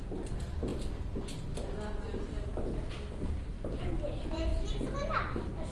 Walking on a corridor, passing by dance studios with workshops going on
soundmap nrw: social ambiences/ listen to the people - in & outdoor nearfield recordings
24 January 2009, 17:29